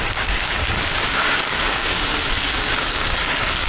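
A steady hiss of fine, close-set crackles, a rain-like noise bed.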